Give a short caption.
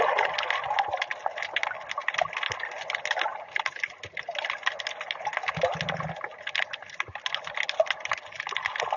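Underwater ambience heard through a camera's waterproof dive housing: a muffled, steady water wash with many small, sharp crackling clicks throughout.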